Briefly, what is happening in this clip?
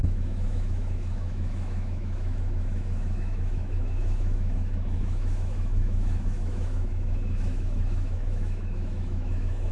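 A passenger ferry's engines running steadily under way, a deep, even drone heard from the open deck.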